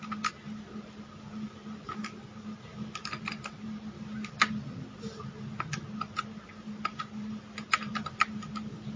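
Casio scientific calculator keys being pressed one after another, a run of soft irregular clicks as a long bracketed expression is typed in, over a steady low hum.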